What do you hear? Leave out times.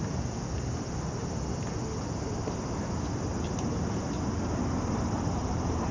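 Steady, high-pitched chorus of summer insects, shrilling without a break over a low, even background rumble of open-air ambience.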